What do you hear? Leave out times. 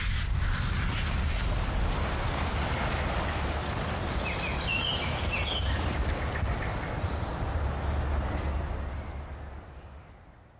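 Outdoor nature ambience: a steady rumbling background noise with a small bird singing short, fast trilled phrases several times.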